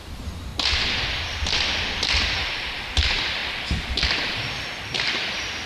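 Leather hand-pelota ball struck by hand and smacking off the walls of an enclosed frontón court during a rally. There are six sharp smacks, each under a second apart, and each rings out in the court's echo.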